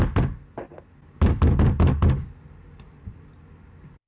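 Knocking on a door: a quick run of knocks, then a second, longer run about one and a half seconds in.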